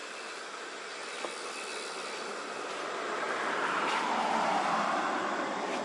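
A rushing noise of a vehicle passing by, swelling to a peak a little past the middle and then fading away.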